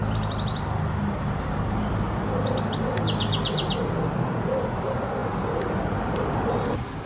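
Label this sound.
model railcar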